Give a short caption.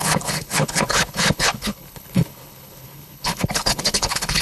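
Blade cutting through kinetic sand, a crunchy, grainy crackle. A few long crunching passes come first.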